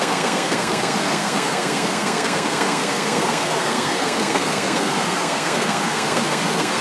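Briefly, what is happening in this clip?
Waterfall: a steady, unbroken rush of falling water, even in level.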